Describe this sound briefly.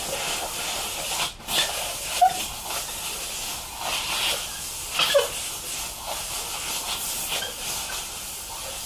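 Handheld steamer wand hissing steadily as it blows steam onto an upholstered boat headrest cover to warm it and work out wrinkles, with a few short sharp pops and spits along the way.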